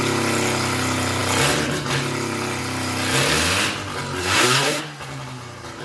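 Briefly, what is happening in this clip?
Rotary engine running on a test stand and revved by hand, its pitch rising and falling a few times.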